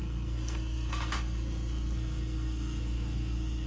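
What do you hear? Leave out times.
Steady low hum of a lampworking bench.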